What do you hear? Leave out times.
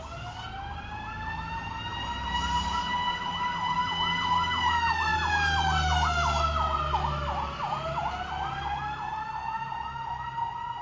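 Fire truck siren sounding two tones at once.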